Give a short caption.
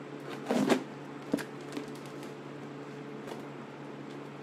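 Cardboard shipping box being handled and opened by hand: scattered rustles, scrapes and knocks of cardboard and packing tape.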